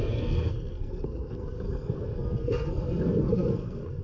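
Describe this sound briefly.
Strong spring current rushing past an underwater camera in its housing.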